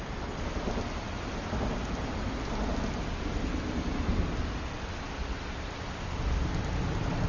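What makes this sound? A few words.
thunderstorm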